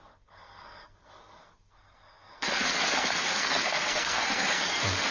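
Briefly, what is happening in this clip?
A man's faint gasping breaths.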